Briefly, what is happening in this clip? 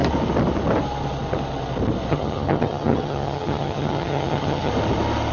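Motorcycle engine running under way, with wind rushing over the bike's microphone.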